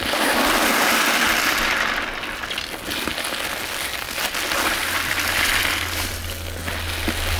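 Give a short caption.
Soap-soaked sponges squeezed by hand in thick shampoo suds: wet squelching with the crackle of popping foam, swelling with each squeeze.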